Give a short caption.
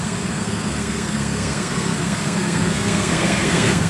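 Road traffic: a steady low engine hum.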